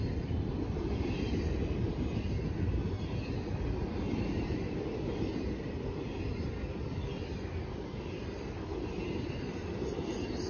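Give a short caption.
Intermodal freight train of double-stack container cars and trailer flatcars rolling past close by.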